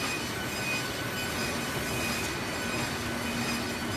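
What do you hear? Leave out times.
Print-finishing machinery running in a paper-feeding line: a steady mechanical clatter with a constant high whine and a lower hum throughout.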